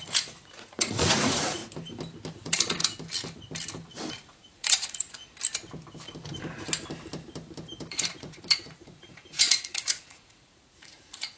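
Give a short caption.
Metal tools clinking and clicking against a Harley-Davidson shovelhead engine's heads and rocker boxes as bolts are tightened.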